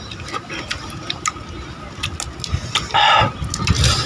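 Charred, crisp roasted meat crackling as it is torn apart by hand: scattered sharp clicks and snaps, with one louder, longer crackle about three seconds in.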